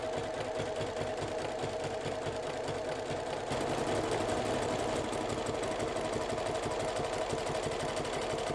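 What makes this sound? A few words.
sewing machine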